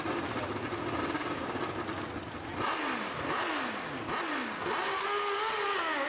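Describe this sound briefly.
Hillclimb racing motorcycle engine revving hard as the bike climbs the dirt hill. Its pitch rises and falls again and again as the throttle is opened and chopped.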